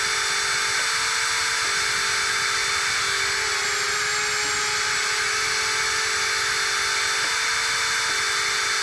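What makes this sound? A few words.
CNC drill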